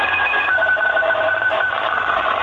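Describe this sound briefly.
Shortwave receiver in upper-sideband mode hissing with static, with a pair of steady whistling tones from a signal over the noise.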